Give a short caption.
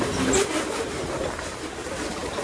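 Freight train running at speed, heard from on board one of its cars: a steady rumble and rattle of steel wheels on the rails, with a few sharper clanks scattered through it.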